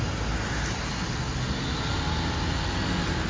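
Steady low rumble of outdoor background noise, with no distinct events.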